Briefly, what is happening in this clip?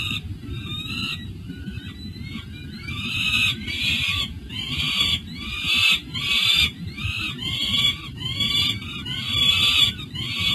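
Peregrine falcon chicks' begging calls.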